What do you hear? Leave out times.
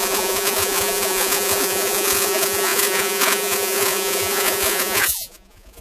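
Small electric pressure washer running, its pump motor humming under the hiss of the water jet spraying a split AC indoor unit's evaporator coil.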